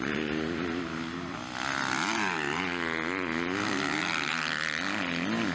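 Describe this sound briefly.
450cc motocross bike engines revving hard and easing off through corners, the pitch repeatedly rising and falling.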